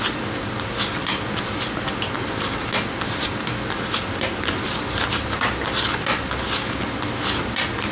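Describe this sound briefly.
Oracle cards dealt off the deck one at a time onto a cloth-covered table: a faint series of short, soft card clicks at irregular intervals as each card is counted down and laid on the pile.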